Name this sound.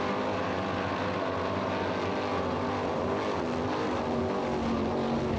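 race buggy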